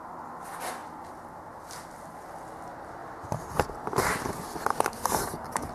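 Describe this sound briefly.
Drill press fitted with a tapping head, running with a faint hum.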